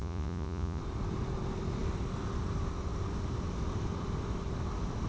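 Suzuki Satria F150 Fi motorcycle's single-cylinder engine running at a steady cruising speed. A dense, steady rumble of wind buffets the camera microphone over it.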